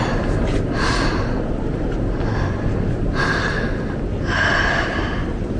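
A person breathing hard and audibly, several heavy breaths in and out about a second apart, out of breath from the climb up the dome stairs.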